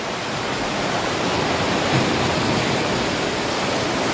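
Fast-flowing floodwater rushing, a steady even noise that swells slightly about a second in, played through a television's speaker.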